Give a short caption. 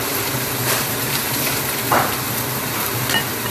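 Minced chicken frying in a pan over a steady low hum, with a few short knocks and scrapes of a cooking utensil against the pan.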